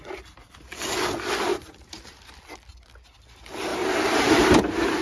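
Plastic vapour-barrier sheeting crinkling and scraping as an evaporator coil sitting in its drain pan is dragged across it, in two pulls: a short one about a second in and a longer, louder one near the end.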